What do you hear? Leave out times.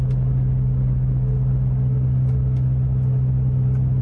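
DAF XF510 truck's six-cylinder PACCAR MX-13 diesel engine running steadily at an even pitch.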